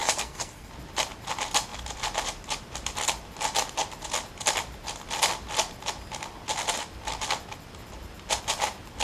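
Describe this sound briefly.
Plastic layers of a large multi-layer speedcube being turned at speed.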